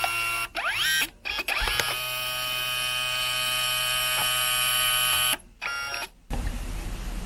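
Kodak Mini Shot dye-sublimation photo printer printing a photo: a faint motor whine that starts and stops several times, rising in pitch as the motor speeds up about a second and one and a half seconds in.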